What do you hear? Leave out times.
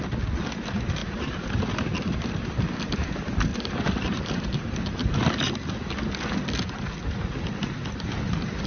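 Dog sled runners scraping steadily over a packed-snow trail, with a low rumble and a few sharper crunches as the sled rides along.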